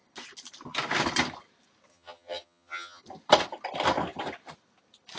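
Plastic toy pieces being gathered up and packed into a box: two bursts of rustling and clattering, with a few light knocks between them.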